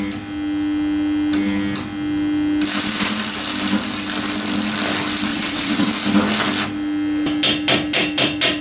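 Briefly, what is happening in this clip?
Electric welder humming steadily throughout.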